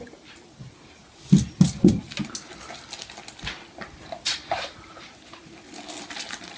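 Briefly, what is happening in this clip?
Great Pyrenees puppy eating dry kibble from a metal-lined bowl: irregular crunching and clinking of kibble against the bowl.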